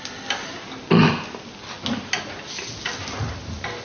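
Wooden chopsticks clicking and tapping as they pick at pan-fried dumplings on a griddle, with one louder thump about a second in. A faint sizzle creeps in near the end.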